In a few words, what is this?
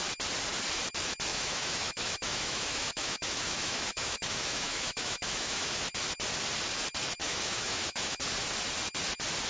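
static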